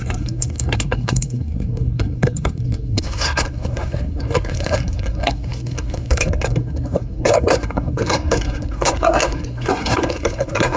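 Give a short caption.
Plastic snack packaging and an iced drink in a plastic cup being handled: crinkling, tearing and many small clicks and taps, over a steady low hum.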